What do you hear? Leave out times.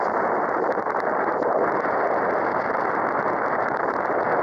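Small sightseeing boat under way on a river: its motor, the rushing water and the wind blend into one steady, even noise.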